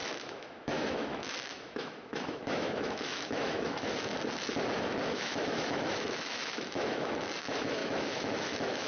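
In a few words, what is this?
fireworks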